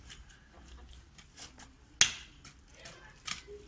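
Hand mattock chopping shallowly into loose soil to work fertiliser in: scattered light ticks and scuffs of blade, clods and small stones, with one sharp strike about two seconds in.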